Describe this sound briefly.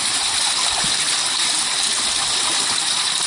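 Shallow water running and trickling in a concrete channel, with splashes from two golden retrievers wading through it.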